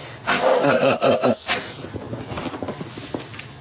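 A person's voice, briefly, like a low chuckle or a few mumbled words about half a second in, followed by faint small clicks and rustles.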